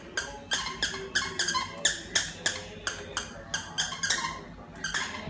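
Squeaky plush dog toy squeezed in a chihuahua's mouth, giving short high squeaks in quick succession, about three or four a second.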